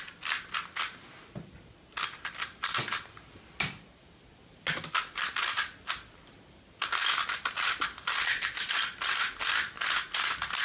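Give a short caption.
A 3x3 speedcube turned at speed: rapid plastic clicking and clacking of the layers in dense bursts, broken by short pauses.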